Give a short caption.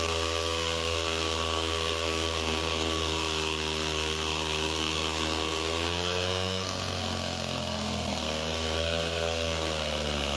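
Vintage two-stroke chainsaw cutting through a large log at high throttle, its engine note dipping and recovering as the chain loads up in the wood.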